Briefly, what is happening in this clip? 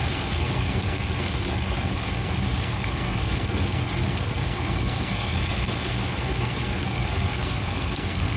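Food frying in a pan, a steady sizzle with a constant low hum underneath.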